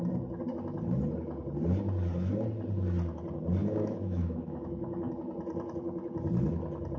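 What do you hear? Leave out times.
Alfa Romeo Alfetta GTV's standard 100 bhp engine being raced hard, the revs climbing and dropping over and over as it is driven through the gears and corners.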